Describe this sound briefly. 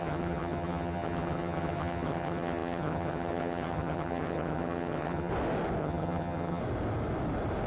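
Loud, steady rush of airflow and propeller noise on the onboard camera microphone of a flying wing in flight, with a faint steady whine from its brushless electric motor.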